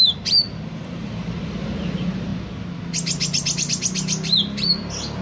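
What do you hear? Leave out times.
Caged meranti (leafbird) singing: a quick run of high chirps.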